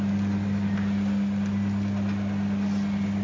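Coin-operated Spider-Man helicopter kiddy ride running, giving a steady low hum.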